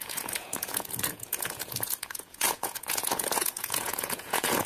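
Clear plastic shrink-wrap crinkling and tearing as fingers peel it off a small plastic toy box: a dense run of crackles, with a couple of louder crackles partway through.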